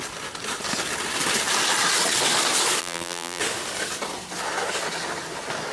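A natural track luge sled's steel runners scraping over the ice as it passes: a rasping hiss that swells to its loudest about one and a half seconds in and fades away over the next two seconds.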